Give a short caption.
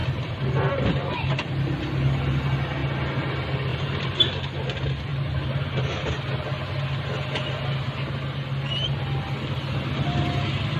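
Motor vehicle running steadily, a low engine drone under road noise.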